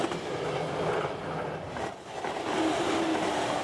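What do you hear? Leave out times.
JR Kyushu 813 series electric train passing close by: a loud, steady rumble of wheels on rail with clickety-clack.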